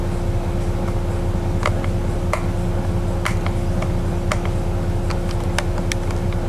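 Steady hum of an idling bus engine heard from inside the bus, with a constant drone over it. Irregular sharp clicks sound every half second to a second.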